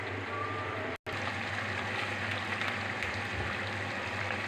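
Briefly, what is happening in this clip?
Chicken pieces sizzling and crackling as they fry in oil and masala in a pot over high heat, over a steady low hum.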